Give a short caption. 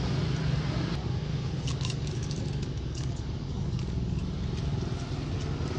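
Steady rumble of road traffic.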